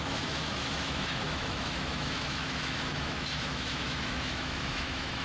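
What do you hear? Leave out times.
Compact track loader's diesel engine running under load while its hydraulic disc mulcher shreds brush and small trees, with cracking and splintering of wood being chewed into mulch.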